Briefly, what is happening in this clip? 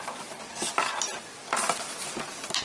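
Clicks, knocks and scraping of a Corvette C5 side-mirror head and its base being handled and pressed together over the spring-loaded pivot stud.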